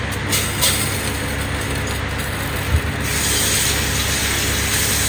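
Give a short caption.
Washed moong dal and rice, still wet, tipped into hot ghee and cumin in an aluminium pressure cooker.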